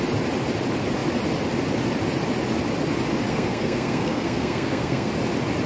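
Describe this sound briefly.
River rapids rushing over rocks just below an irrigation weir: a steady, unbroken sound of white water.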